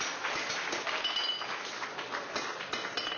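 Irregular metal-on-metal clinks and knocks of blacksmith's hammer and tongs on an anvil during tongs forging, with two short ringing strikes.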